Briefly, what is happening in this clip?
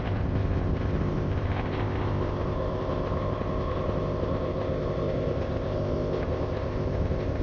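Go-kart engine running hard, heard from the driver's seat.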